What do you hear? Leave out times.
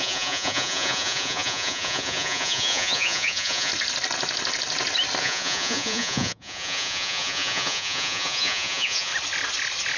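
Birds chirping.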